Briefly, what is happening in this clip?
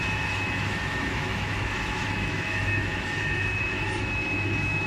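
Fresh noodle production machinery running: a steady low hum with a constant high whine from its motors and drives, and a few sharp clicks and knocks along the way.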